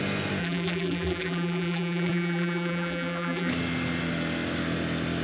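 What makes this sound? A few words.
motorcycle engine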